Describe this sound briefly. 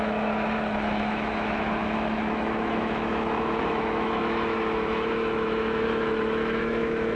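Motorboat engine running in a steady drone that holds one pitch.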